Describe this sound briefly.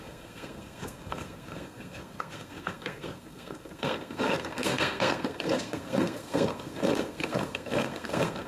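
Irregular clicking and scraping from hand work on the plastic front splitter and air dam under a C7 Corvette.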